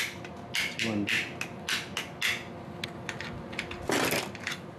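Sharp metallic clicks and clinks of a hex wrench and small parts against an airsoft electric gun's metal receiver as the bolt catch is taken off, with a louder clattering knock about four seconds in.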